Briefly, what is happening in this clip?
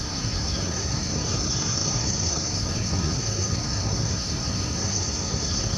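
Steady shrill insect chorus.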